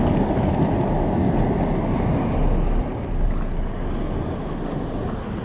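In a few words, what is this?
ocean waves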